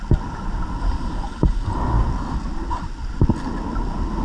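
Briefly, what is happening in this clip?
Underwater sound of a scuba diver breathing.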